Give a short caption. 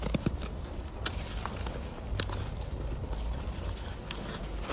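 Fresh snow crunching as it is chewed.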